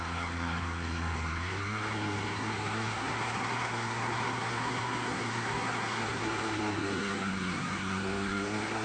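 Tractor engine running, its pitch stepping to a new level about one and a half seconds in, with a rising and falling pitch near the end.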